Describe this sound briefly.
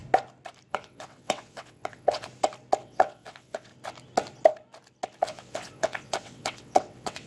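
Wooden pestle pounding red chilies in a mortar.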